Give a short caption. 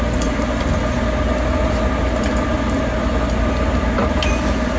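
Steady low room hum with a few faint steady tones, and a handful of soft short clicks.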